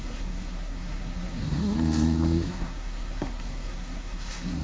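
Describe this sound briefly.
A person snoring.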